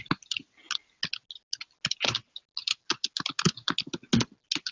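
Typing on a computer keyboard: a faint, uneven run of keystroke clicks that stops near the end.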